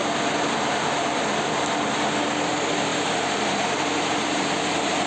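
Steady mechanical drone of a ship's engines and machinery on deck: an even hiss with a low, constant hum beneath it.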